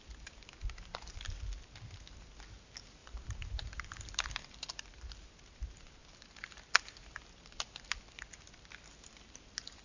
Sound effects > Natural elements and explosions
dripping rain hitting leaves 1
Dripping rain in forest hitting leaves. Sounds like a fire. Location: Poland Time: November 2025 Recorder: Zoom H6 - SGH-6 Shotgun Mic Capsule